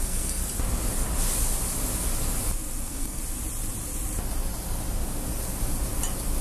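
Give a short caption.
Wagyu steak and sweet peppers sizzling on a flat-top griddle at about 400–450 degrees.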